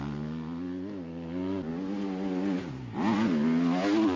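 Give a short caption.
Dirt bike engine revving hard and dropping back, over and over, as the bike accelerates, shifts and slows on a dirt trail. The pitch climbs and falls in repeated sweeps, loudest as the bike comes close.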